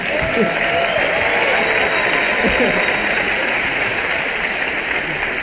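A live comedy audience applauding, with a few voices laughing and whooping over the clapping in the first couple of seconds.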